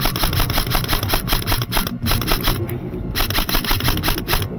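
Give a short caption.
Scoped airsoft rifle firing full-auto.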